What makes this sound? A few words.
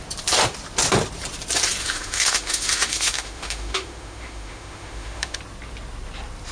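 plastic packaging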